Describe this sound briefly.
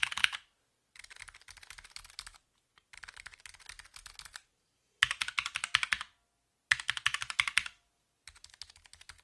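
Typing on mechanical keyboards fitted with thick ABS G.Skill Crystal Crown keycaps: one floating-key board on Kailh Silver switches and one dampened board on Kailh Silent Pink switches. The keys sound solid rather than clanky. The typing comes in about a dozen short takes with silent cuts between them, some louder than others.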